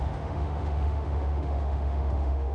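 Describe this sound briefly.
A car being driven.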